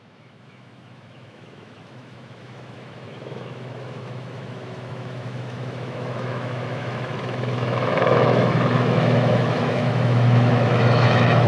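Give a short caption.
Helicopter rotor and engine running with a steady low drone and rushing noise.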